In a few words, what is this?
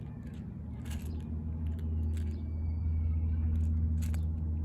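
engine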